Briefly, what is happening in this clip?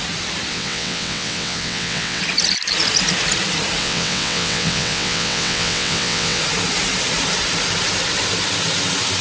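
Waterfall rushing: a steady hiss of falling water.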